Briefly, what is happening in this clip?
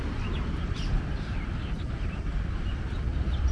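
Many small birds chirping in short, scattered calls, over a steady low rumble.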